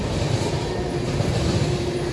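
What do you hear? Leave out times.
Freight train of tank cars and covered hoppers rolling past close by. The wheels clack over the rail joints in a steady, repeating rhythm over a continuous rumble.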